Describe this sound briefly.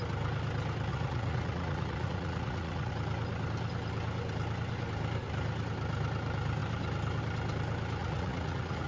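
John Deere tractor's diesel engine running steadily at low speed as the tractor creeps along a rough dirt track, heard close from the driver's seat.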